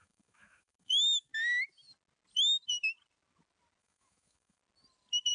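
Shepherd's whistle blown as herding commands to a working sheepdog. Two or three swooping rise-and-fall notes and a rising glide come about one to two and a half seconds in. Near the end there are three short, quick blasts on one pitch.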